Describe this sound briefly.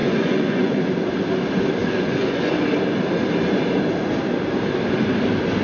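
Passenger coaches of a fast train rolling past at speed: a steady, loud noise of steel wheels running on the rails.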